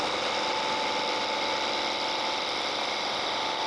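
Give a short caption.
Metal lathe.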